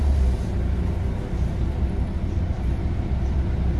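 Scania OmniCity bus under way, heard from inside the passenger saloon: a steady low drivetrain rumble with a faint steady whine from its ZF automatic gearbox.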